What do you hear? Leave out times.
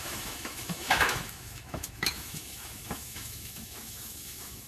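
Butter sizzling in a hot nonstick frying pan, with scattered sharp clicks and knocks of the pan and utensils.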